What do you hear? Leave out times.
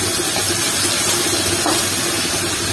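Sliced onions frying in hot oil in a non-stick frying pan.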